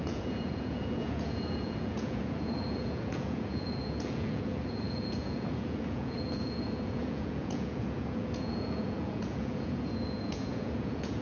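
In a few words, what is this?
shuttlecock kick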